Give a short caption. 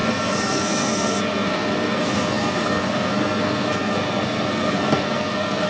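Metal lathe running steadily, its gearing giving a held whine.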